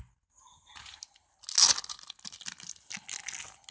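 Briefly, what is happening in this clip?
A mailed package being torn open by hand: short bursts of ripping and crinkling of paper and plastic packing, in fits and starts.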